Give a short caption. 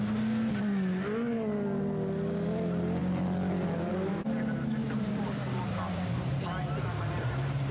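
Several Volkswagen Beetle folk-race cars with air-cooled flat-four engines revving hard as the pack races on a gravel track, the engine notes rising and falling with throttle and gear changes.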